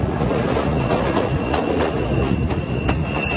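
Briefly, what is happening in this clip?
Elevated rapid-transit train running on the track, with its wheels clicking over rail joints.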